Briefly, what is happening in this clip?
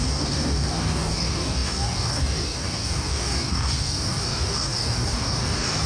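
A steady, high-pitched chorus of insects chirring without a break.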